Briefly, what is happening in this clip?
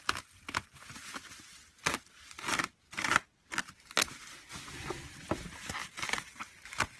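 Bubble wrap around a package crinkling and crackling as it is handled and cut open, with many sharp crackles and snips over a steady rustle.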